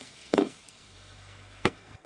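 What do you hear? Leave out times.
Camping gear being handled and packed in and around a van: a run of knocks, thumps, rustles and scrapes.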